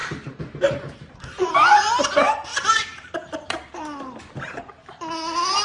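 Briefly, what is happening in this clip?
A baby laughing, his first laugh, together with a man's hearty laughter.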